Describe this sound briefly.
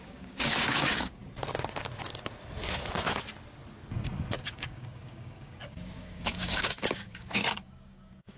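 A car tyre rolling over and crushing small objects on pavement. There are about five short bursts of crunching and crackling, with quieter rustling between them.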